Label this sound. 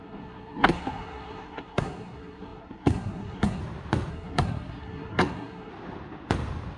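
fireworks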